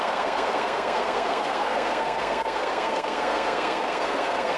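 Class 25 diesel locomotive's Sulzer six-cylinder engine running steadily.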